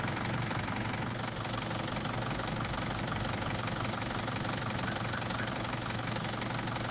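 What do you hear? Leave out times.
Isuzu 4JH1-TC four-cylinder turbo-diesel idling steadily.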